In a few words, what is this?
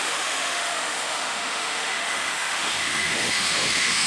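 aircraft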